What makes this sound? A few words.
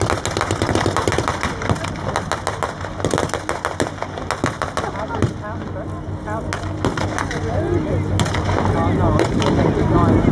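gunfire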